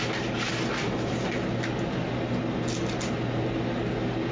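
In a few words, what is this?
paper rustling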